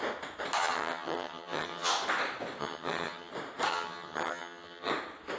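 Table tennis multi-ball feeding: a rapid run of sharp clicks as balls are struck with a light, hard, hollow-bodied ball-feeding racket and bounce on the table, about two a second.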